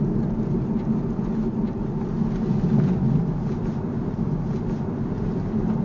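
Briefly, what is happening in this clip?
BMW 435i Gran Coupe's turbocharged straight-six heard from inside the cabin, running steadily under way with road noise.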